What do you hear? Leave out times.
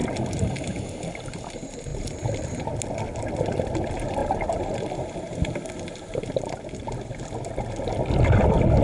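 Muffled underwater ambience heard through a camera housing.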